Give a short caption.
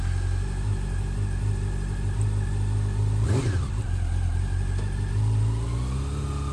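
Honda CB400 Super Four's inline-four engine running under way.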